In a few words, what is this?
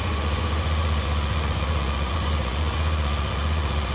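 mower engine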